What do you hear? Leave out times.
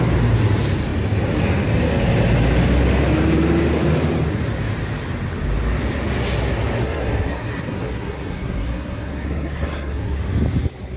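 Busy city-street traffic.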